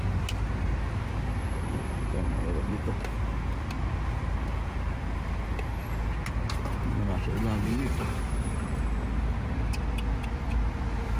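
Sharp plastic clicks and snaps from a car side-mirror housing as its cover is pried off its clips. A few single clicks come seconds apart, the loudest about six seconds in, with a cluster of small ones near the end, over a steady low background rumble.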